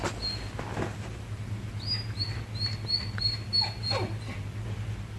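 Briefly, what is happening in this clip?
A dog whimpering faintly behind a glass door.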